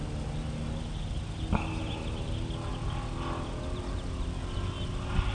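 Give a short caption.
Engine and propeller of a 35%-scale Yak radio-control aerobatic plane flying overhead.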